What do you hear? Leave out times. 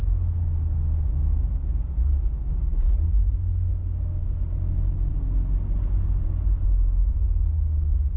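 A car under way, its engine and road noise making a steady low rumble that swells and eases a little as it drives through curves. A few faint clicks are scattered through it.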